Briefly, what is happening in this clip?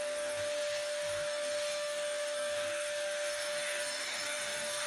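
Canister vacuum cleaner running steadily: a constant rush of air with a steady motor whine over it.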